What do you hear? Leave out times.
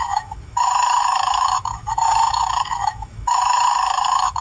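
Mad Dog bone-game toy playing its recorded dog snoring sound through its small built-in speaker.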